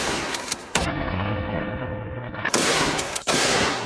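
Several gunshots in quick succession, about one a second, as watermelons are shot and burst apart.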